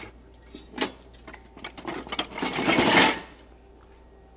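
A spoon scraping and knocking in a bowl as it cuts into a cheeseburger casserole: a few sharp clicks against the bowl, then a louder scrape lasting about a second near the middle.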